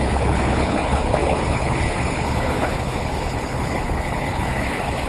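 Steady wind rumble on the microphone over a constant outdoor background.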